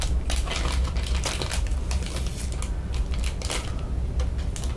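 Crinkling and crackling of a small clear-plastic package being worked open, in a run of irregular sharp crackles.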